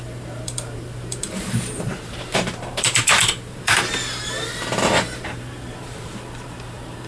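A few soft computer keyboard keystrokes over near silence: a quick run of taps about three seconds in, then one sharper click just after.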